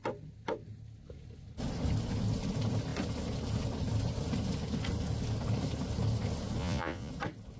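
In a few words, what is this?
knife chopping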